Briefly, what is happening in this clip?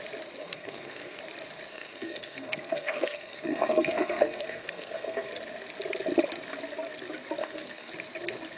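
Muffled underwater ambience picked up by a submerged camera, with a scuba regulator's breathing.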